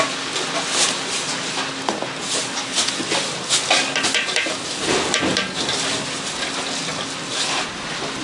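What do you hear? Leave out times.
Kitchen cooking clatter while rolled omelette is made: metal utensils irregularly clinking, knocking and scraping against pans and dishes, over a steady low hum.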